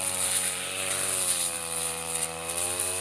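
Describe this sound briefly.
Backpack brush cutter's small petrol engine running hard while cutting thick grass, its pitch dropping and rising again over and over as the load comes and goes with each swing.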